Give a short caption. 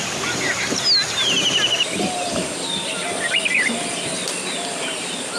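Forest ambience: many birds calling with short chirps, whistles and trills.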